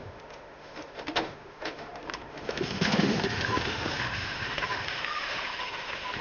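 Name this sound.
pouring water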